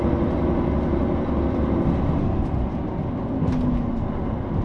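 Kyoto Tango Railway 'Tango no Umi' KTR8000-series diesel railcar under way, heard inside the passenger cabin: a steady low drone of the diesel engine mixed with wheel-on-rail rumble from beneath the floor.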